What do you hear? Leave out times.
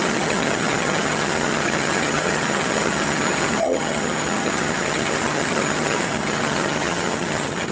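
A diesel passenger train moving slowly through the station.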